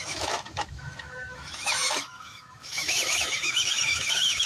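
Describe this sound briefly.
Small electric RC crawler trucks climbing a dry dirt bank: brief motor and gear whine, and gritty scraping as the tyres claw at crumbling soil.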